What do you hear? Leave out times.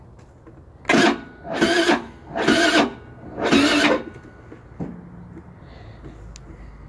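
Electric starter of a GY6 72cc scooter engine cranking in four short bursts on a weak battery in deep cold, after a few clicks from the ignition key.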